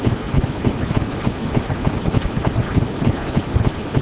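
Irregular light taps and clicks of a stylus writing on a pen tablet as a number is hand-written, with faint background hiss.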